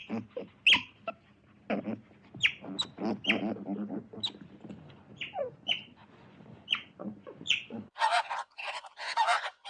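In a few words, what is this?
animal calls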